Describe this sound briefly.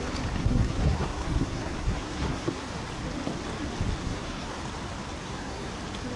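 Water rushing steadily down a concrete river channel and over a small step in its bed.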